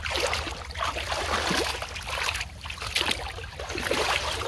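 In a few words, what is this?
water splashing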